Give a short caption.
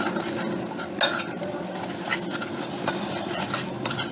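A spoon stirring flour into milk in a cut-glass bowl to start a dough, with a soft, steady scraping and a few sharp clinks of the spoon against the glass, about four in all.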